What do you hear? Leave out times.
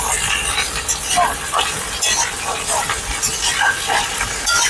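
Cut potatoes being stirred into hot oil in a steel kadhai with a long steel spatula: scattered light clicks and scrapes of metal on metal over a faint sizzle.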